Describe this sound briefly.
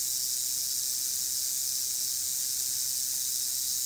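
Timber rattlesnake rattling its tail: a steady, high-pitched buzz, the defensive warning of a coiled, disturbed snake.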